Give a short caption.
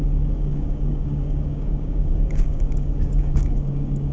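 Steady drone of a car's engine and tyre rumble on dry asphalt, heard from inside the cabin while cruising, with a few faint clicks.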